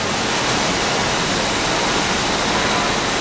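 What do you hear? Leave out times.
Textile loop steamer running in operation: a steady, even rushing noise with a faint high whine over it.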